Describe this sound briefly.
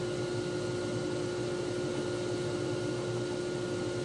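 Lathe motor running steadily at speed, spinning a resin pen blank, with a steady hum and a strong constant tone.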